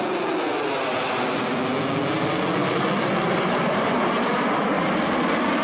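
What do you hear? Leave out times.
USAF F-35A's Pratt & Whitney F135 afterburning turbofan running in afterburner during a demo manoeuvre overhead. The jet noise is loud and steady, and its tone sweeps down and back up as the aircraft moves across the sky.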